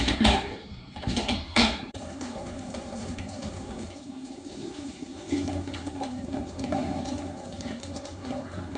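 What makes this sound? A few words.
water tap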